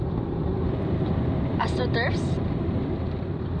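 Steady low rumble of a car heard from inside its cabin: the engine and road noise while it drives.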